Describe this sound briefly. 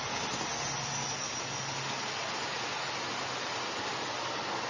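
Miniature ride-on railway train passing close by on a steel truss bridge.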